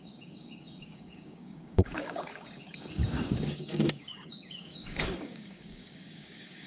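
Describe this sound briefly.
Sharp clicks and light knocks from a baitcasting rod and reel being handled in a plastic kayak.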